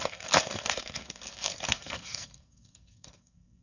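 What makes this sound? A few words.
foil wrapper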